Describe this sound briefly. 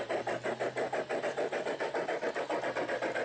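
USA Trains die-cast 4-6-4 Hudson model steam locomotive and its long string of freight cars running past on outdoor garden-railway track.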